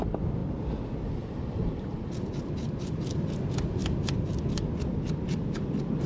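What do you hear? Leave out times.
Wind buffeting the microphone.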